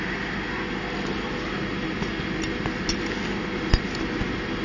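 Steady low background hum with a few short, faint clicks, the loudest about four seconds in.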